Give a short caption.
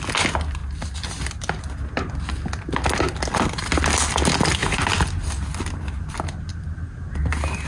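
Plastic packaging being handled and torn open: irregular crinkling and ripping with sharp crackles, coming in spells with short pauses between.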